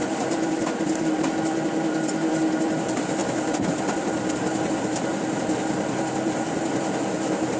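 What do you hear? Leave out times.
Printing-press machinery running steadily, a constant mechanical hum with irregular sharp clicks and a few louder knocks.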